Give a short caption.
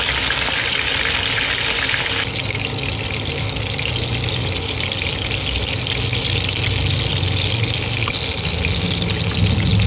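Chicken breasts frying in hot oil in a pan.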